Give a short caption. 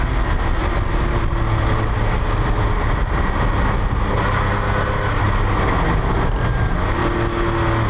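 1986 Porsche 911 race car's air-cooled flat-six engine, heard from inside the cockpit, pulling hard around the track.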